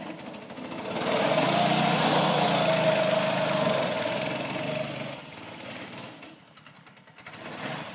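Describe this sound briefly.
Small engine of a Gemini off-road buggy running as the buggy drives circles and slides in snow.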